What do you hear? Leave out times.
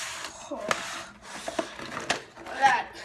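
Cardboard toy box being cut and opened by hand: scissors snipping through the tape, cardboard scraping and sliding, and scattered knocks and taps as the box and its inner tray are handled.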